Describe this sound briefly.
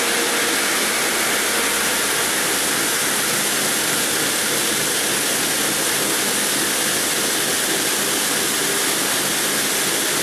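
Multi-blade granite block cutter's circular saw blade cutting through a granite block under a water coolant spray: a loud, steady, unchanging hiss of blade on stone and spraying water, with a faint motor hum beneath.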